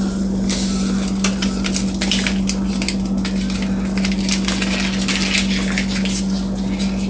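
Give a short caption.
Small foil-lined Sazón Goya seasoning packets crinkling and tearing as they are opened and emptied, heard as scattered bursts of crackly clicks. A steady low hum runs underneath.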